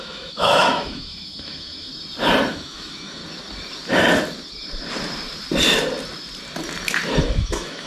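A person breathing close to the microphone: five short, audible breaths at a steady pace of about one every second and a half to two seconds, with quiet in between.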